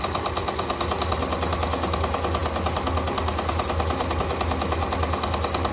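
Old domestic electric sewing machine running steadily, the needle stitching through cotton fabric in a rapid, even mechanical rhythm over a low motor hum.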